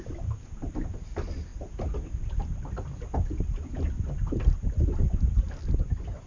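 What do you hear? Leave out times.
Wind buffeting the microphone over water lapping against a small boat's hull.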